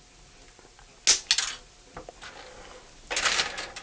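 Flush side cutters snipping a part off a plastic model-kit runner: one sharp snap about a second in, followed by a few small clicks. A brief rustle of handling comes near the end.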